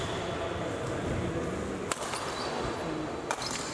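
Badminton rackets hitting a shuttlecock in a rally: three sharp cracks, at the start, about two seconds in and about three and a half seconds in, over a steady murmur of crowd chatter.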